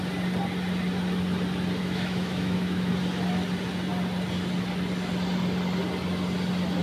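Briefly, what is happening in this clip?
A steady low machine hum at one constant pitch.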